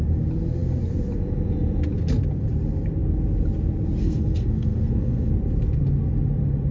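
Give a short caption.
Road noise inside a moving car: a steady low rumble of tyres on rough city pavement.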